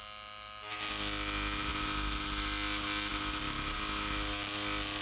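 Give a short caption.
Cartridge tattoo machine with a large beveler tip running at 8 volts, its needle hammering into cased leather with a steady buzz.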